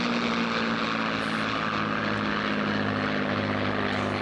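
A Supermarine Spitfire and an F-16 jet fly past together in formation. The Spitfire's piston engine drones under a rushing jet noise, and the engine tone eases slowly down in pitch as they pass.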